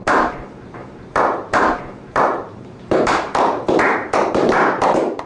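A small group slow-clapping: single claps spaced about a second apart at first, then speeding up into quicker, overlapping clapping about halfway through.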